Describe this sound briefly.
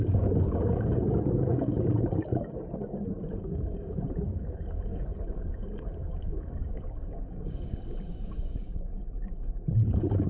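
Scuba breathing heard underwater.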